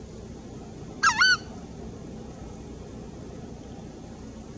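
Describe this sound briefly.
Southern screamer calling.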